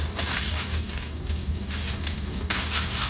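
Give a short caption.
Paper food wrapper crinkling and tearing as it is handled, a run of irregular crackles over a steady low hum.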